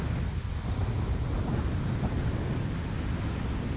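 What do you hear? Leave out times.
Wind buffeting the microphone of a camera on a paraglider in flight: a loud, steady, deep rush of wind noise with no engine.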